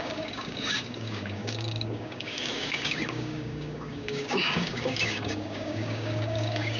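Spinning reel being cranked fast while jigging with a heavy rod: a mechanical whirring with sharp clicks, over a low steady hum.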